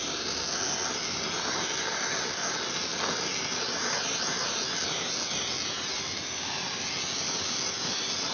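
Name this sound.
torch flame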